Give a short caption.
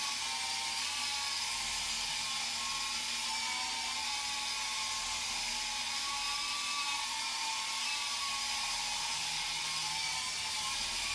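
T-34 radio-controlled helicopter in hovering flight: its battery-powered electric motor and rotor give a steady high whine whose pitch wavers slightly up and down.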